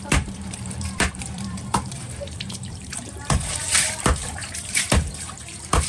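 Steady chopping: sharp strikes about once a second, like a heavy blade coming down on a wooden chopping block. Water trickles under them.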